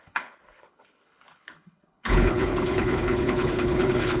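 Jet JWL-1236 wood lathe running with a cypress bowl blank spinning on it. It is a steady motor hum with a fast, even rattle, and it starts abruptly a little after two seconds in, after a nearly quiet stretch with a few faint clicks.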